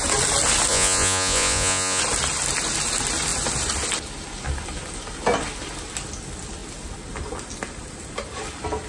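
Thick slabs of tofu sizzling as they pan-fry in plenty of cooking oil, turning golden on the surface. The sizzling stops abruptly about four seconds in, leaving a quiet background with a few faint taps.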